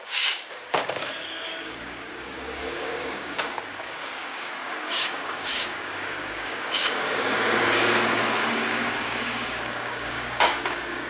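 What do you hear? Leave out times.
Aerosol carburettor cleaner hissing in short squirts through its straw, with a bristle brush scrubbing black carbon grime off an aluminium throttle body.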